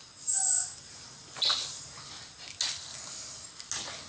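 A Pomeranian gives one brief, high whine about half a second in, followed by a few sharp wet smacking clicks as it licks and kisses a face.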